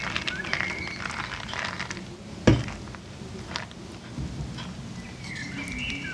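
Hands laying and pressing softened savoy cabbage leaves into a leaf-lined dish: soft wet rustles and small clicks, with one sharp thump about two and a half seconds in and short high squeaks near the start and again near the end.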